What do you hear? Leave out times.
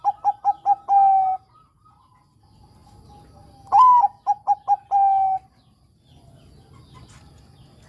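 Zebra dove (perkutut) of the Thai 'Bangkok' strain singing.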